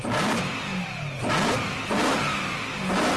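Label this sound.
car engine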